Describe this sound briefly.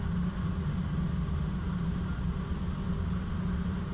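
Airliner's engines idling, heard inside the cockpit as it taxis slowly: a steady low drone with a faint constant tone above it.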